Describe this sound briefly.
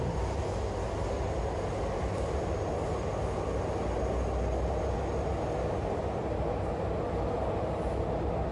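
MTR C-Train electric multiple unit running, heard inside the carriage: a steady rumble with a whine that slowly drifts up and down in pitch.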